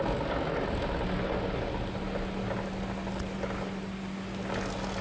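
Suzuki RC two-stroke underbone motorcycle running with its drive chain clattering inside the enclosed chain case: a noisy chain. A steady hum joins about a second in.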